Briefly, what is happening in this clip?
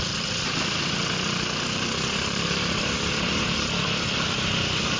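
Briggs & Stratton LO206 four-stroke single-cylinder kart engine running hard at race speed, heard on board. Its pitch rises and falls slowly with the throttle through the corners, under a steady rush of wind noise.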